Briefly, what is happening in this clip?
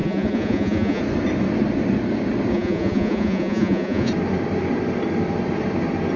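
A small hand hammer striking a metal shield boss against a steel anvil, blow after blow with a metallic clink.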